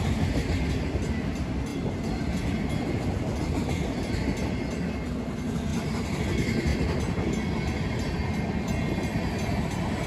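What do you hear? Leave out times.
Freight cars of a mixed freight train rolling past at close range, with a steady rumble and clatter of wheels on rail. The grade crossing's bells ring throughout, faint under the train.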